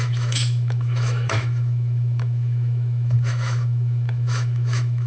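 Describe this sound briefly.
A steady low electrical hum.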